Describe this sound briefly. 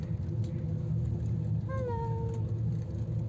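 Steady low rumble and hum inside a moving Banff Gondola cabin as it rides up the cable.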